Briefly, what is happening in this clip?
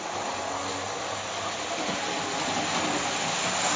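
Model railway trains running on the layout's track.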